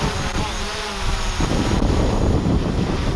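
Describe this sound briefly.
Small quadcopter drone hovering overhead, its propeller whine rising and falling in pitch as it manoeuvres.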